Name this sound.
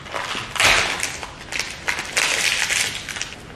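candy wrapper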